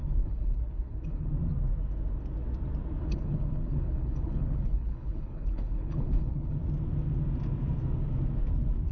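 Steady low road and engine rumble heard inside a moving car's cabin, with a few faint light ticks.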